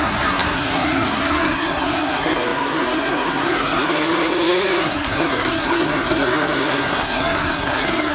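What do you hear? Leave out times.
Racing sidecar's engine heard from an onboard camera at speed.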